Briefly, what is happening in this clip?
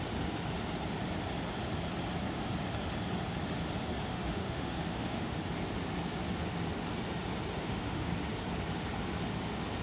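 Waterfall rushing in a steady, even roar of falling water.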